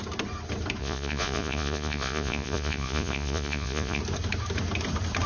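Four-head automatic component insertion machine running, its insertion heads clacking in a regular rhythm of about two to three strokes a second over a steady machine hum.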